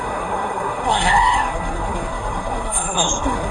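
A single meow-like call, rising then falling in pitch, over a steady hiss; near the end a brief high whistle glides downward.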